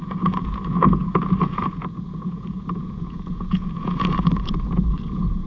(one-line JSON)
{"title": "Berlin, Plänterwald, Spree - crackling ice (contact mics)", "date": "2018-03-01 13:35:00", "description": "partly frozen river Spree, crackling ice moved by wind and water\n(Sony PCM D50, DIY contact mics)", "latitude": "52.49", "longitude": "13.49", "altitude": "23", "timezone": "Europe/Berlin"}